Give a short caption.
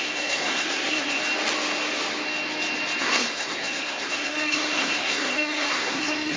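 A wooden fork's tines rubbed on sandpaper laid over a table corner.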